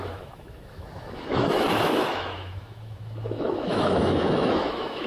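Small waves breaking and washing up on a sand beach, swelling and ebbing: one sudden loud surge about one and a half seconds in and a second, slower swell near the end.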